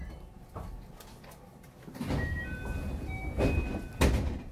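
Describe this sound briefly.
JR West 221-series electric train standing at a station platform just after braking to a stop.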